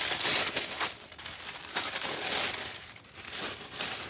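Thin tissue-paper wrapping crinkling and rustling as it is pulled open and crumpled by hand, in irregular bursts of crackle that ease off briefly near the end.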